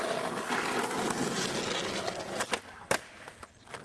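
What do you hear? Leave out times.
Skateboard wheels rolling on rough asphalt, a steady gritty roar.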